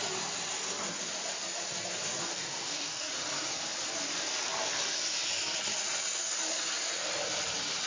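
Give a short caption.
Model railway trains running round the layout: a steady rolling rattle of small metal wheels on track with the whirr of their electric motors.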